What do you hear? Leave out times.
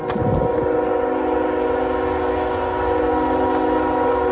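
Railroad crossing bells clanging.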